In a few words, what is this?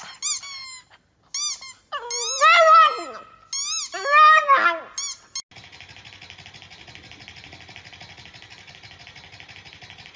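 dog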